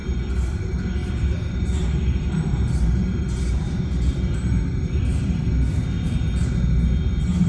program: sound constructions - Kim Cascone @ program (excerpt)
Berlin, Deutschland